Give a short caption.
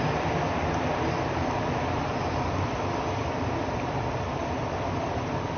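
Steady low rumbling background noise.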